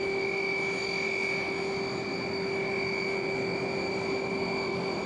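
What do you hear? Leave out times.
Hawker Siddeley HS 748's Rolls-Royce Dart turboprop engines running as the airliner taxis: an ear-splitting, steady high whine over a lower drone.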